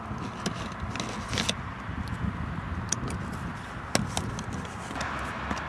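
A packet of Digestive biscuits being handled and pressed, its plastic wrapper crinkling in scattered crackles and clicks over a low steady hum.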